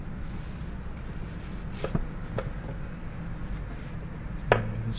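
Chef's knife cutting a peeled white radish on a wooden cutting board: a few sharp clicks of the blade on the board, a cluster about two seconds in and a louder one near the end, over a steady low hum.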